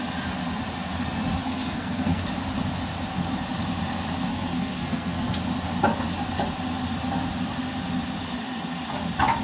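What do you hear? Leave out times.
Heavy construction machinery's diesel engine running steadily with a low rumble.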